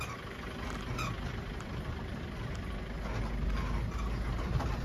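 Motor vehicle running, a steady low rumble of engine and road noise heard from inside the moving vehicle, growing a little louder near the end.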